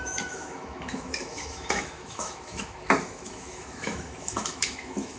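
A metal spoon stirring a thin tamarind gravy in a pan, with wet sloshing and several light clinks of metal against the pan. The loudest clinks come about two and three seconds in.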